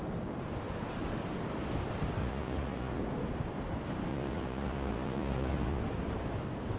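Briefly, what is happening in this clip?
Whitewater river rapids rushing steadily around the canoe, with wind buffeting the microphone.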